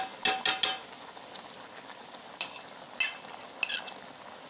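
Metal ladle clinking against the metal cooking pot: four quick ringing clinks in the first second, then three more single clinks spaced over the next few seconds. Under them a faint simmering sizzle comes from the chicken karahi cooking on high heat.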